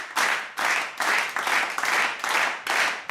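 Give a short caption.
End-card soundtrack loop.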